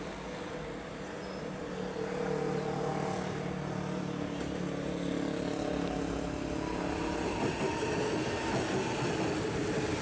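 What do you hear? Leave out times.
CAF-built CPTM electric commuter train running past close by: wheel-on-rail rumble with high whining tones.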